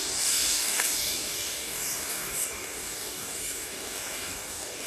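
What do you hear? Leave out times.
Steam locomotive hauling a train of coaches, a steady rumbling noise with no clear beat.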